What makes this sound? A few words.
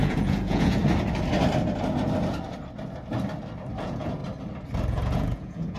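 tractor engine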